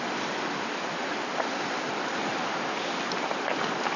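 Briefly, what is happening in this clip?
Shallow river rapids rushing steadily over rocks.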